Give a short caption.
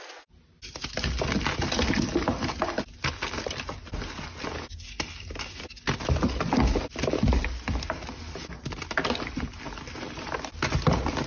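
Reformed gym chalk bars being crushed and crumbled by hand: an irregular run of dry crunches and crumbling, with sharper snaps as pieces break.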